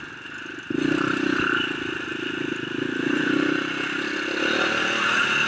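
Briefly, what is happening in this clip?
Dirt bike engine running under way on a rough dirt trail.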